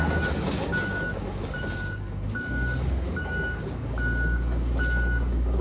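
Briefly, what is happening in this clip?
2005 Komatsu D65PX-15 crawler bulldozer's diesel engine running under load as the machine drives.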